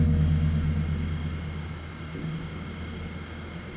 Auf dem Kiewitt, Potsdam, Deutschland - Auf dem Kiewitt, Potsdam - Contact mic at the railing of the bridge
A contact mic is attached to the handrail of the bridge, recording steps of people on the bridge as well as passing trains. Recorded during the workshop ›Listening to the Environment‹ with Peter Cusack at ZeM – Brandenburgisches Zentrum für Medienwissenschaften, Potsdam.
[Piezo mic made by Simon Bauer/Sony PCM-D100]
Potsdam, Germany